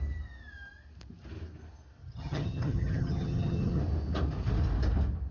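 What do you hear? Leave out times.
Enshu Railway electric train pulling out.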